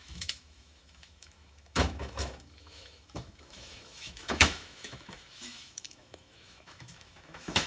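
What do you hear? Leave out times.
Scattered knocks and thumps.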